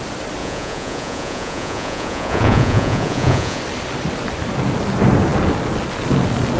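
Thunderstorm: steady rain hiss, then a thunderclap breaks suddenly about two and a half seconds in and rolls on as a deep rumble that swells and fades several times.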